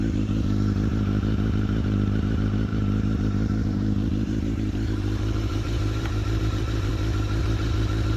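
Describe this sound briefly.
1991 Kawasaki ZX-7's 750 cc inline-four engine idling steadily with the choke on.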